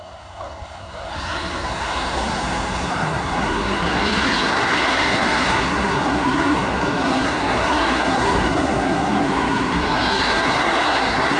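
A Seibu Railway train passing over a level crossing at close range: the crossing's warning tone sounds at first, then the train's running noise rises about a second in and stays loud, peaking twice, and drowns out the warning until it eases off near the end.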